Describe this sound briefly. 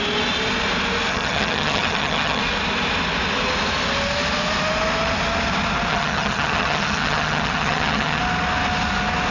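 Boeing 777-300ER jet engines (GE90-115B) running.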